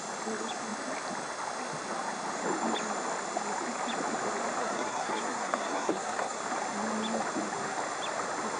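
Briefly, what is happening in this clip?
Steady running noise of a small boat on open water, its motor and the water blending into an even rumble.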